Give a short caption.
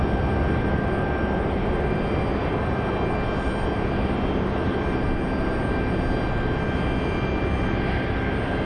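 Airbus A330-300's Rolls-Royce Trent 700 jet engines at taxi idle: a steady jet rumble with several high whining tones running over it.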